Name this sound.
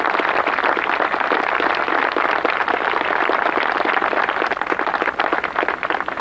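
applause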